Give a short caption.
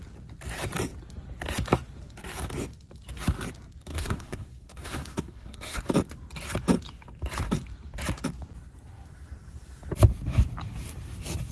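Kitchen handling noise: scattered knocks, clicks and scraping of utensils and cookware.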